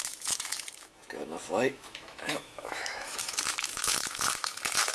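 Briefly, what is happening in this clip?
Trading card pack wrapper being torn open and crumpled: dense runs of sharp crinkling and ripping.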